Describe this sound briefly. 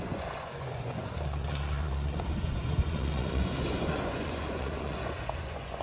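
Convoy of SUVs, among them a UAZ Patriot and a Renault Duster, driving one after another through a shallow river ford: engines running, with water sloshing and splashing from the tyres.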